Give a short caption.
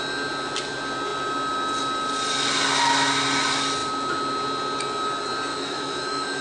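Booster pump station running: a loud rushing hiss of pumps and piping with a steady high whine and a low hum.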